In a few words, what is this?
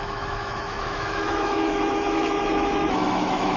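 machine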